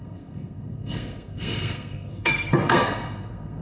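Metal spoon scraping and scooping breadcrumbs twice, then two clinks of metal cutlery against a glass bowl about three seconds in, the second clink the louder.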